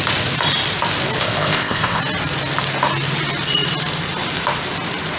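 Chopped onions sizzling in hot oil in a steel kadai, stirred with a slotted steel spatula that scrapes and clicks against the pan every so often. The sizzle eases off gradually.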